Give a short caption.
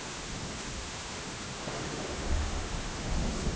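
Steady rain with deep rolls of thunder.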